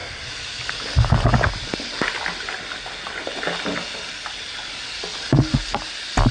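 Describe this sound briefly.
Soap foam fizzing with a steady crackling hiss, broken by irregular wet knocks and sloshes as shoes and objects shift in the sudsy water.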